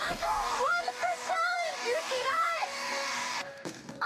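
Hair dryer blowing steadily, with excited whoops and shouts over it; the dryer cuts off abruptly near the end.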